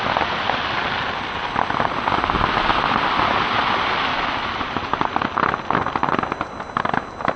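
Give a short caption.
Fireworks crackling.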